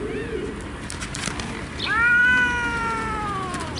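Domestic cat meowing: a faint short call near the start, then one long drawn-out meow about two seconds in that holds its pitch and falls away at the end.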